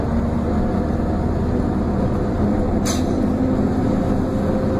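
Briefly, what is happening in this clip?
A heavy vehicle's engine drone with tyre and wind rush, heard from on board while driving.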